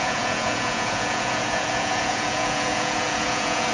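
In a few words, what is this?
lathe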